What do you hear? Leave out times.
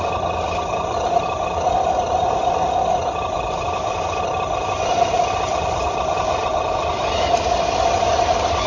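Radio-controlled model crawler tractor running steadily as it tows a loaded log trailer, its drive giving a steady whine over a low hum.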